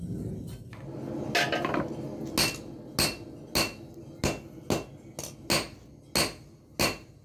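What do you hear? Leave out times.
Hand hammer forging a glowing pamor billet on an anvil.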